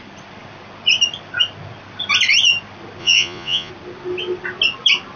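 A marker faintly squeaking on a whiteboard in short, irregular strokes as words are written.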